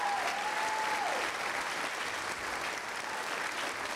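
Theatre audience applauding after a band member's introduction, steady clapping throughout. Over it, a single held cheer from the crowd drops in pitch and fades about one and a half seconds in.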